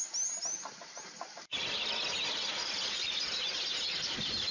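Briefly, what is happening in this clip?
Wild birds calling: a few quick, high, sweeping chirps.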